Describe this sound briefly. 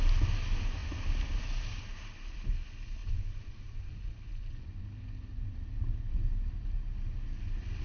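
2001 Subaru Forester's flat-four engine and tyres driving hard off-road through water, mud and sand, heard from outside the car with heavy wind buffeting as a deep, continuous rumble.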